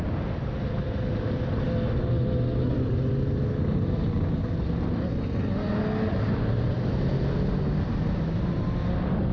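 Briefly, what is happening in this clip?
Yamaha YZ125 two-stroke single-cylinder dirt bike engine running under way, heard from on the bike, with a low wind rumble on the microphone.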